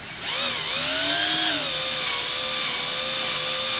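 Handheld power drill running, driving a screw through an L-bracket into the recliner's metal frame. The motor whine starts about half a second in, rises and dips in pitch over the first couple of seconds, then holds steady.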